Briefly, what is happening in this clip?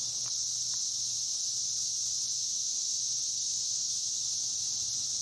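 Dense chorus of Brood X periodical cicadas: a loud, steady, high-pitched drone that never breaks.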